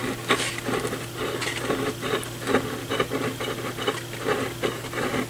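Light scratchy rustles and soft taps, about two or three a second, from hands gripping and shifting a large woofer's frame. A steady low hum sits underneath.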